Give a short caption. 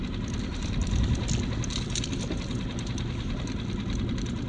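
Small Mercury outboard motor idling steadily on a skiff, with a few sharp metallic clicks from pliers working a trolling lure's hooks.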